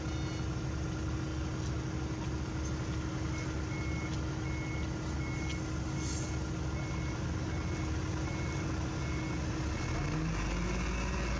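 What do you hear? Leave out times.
Reversing alarm beeping steadily over the running diesel engines of a dump truck and a wheeled asphalt paver, as the truck backs up to the paver's hopper.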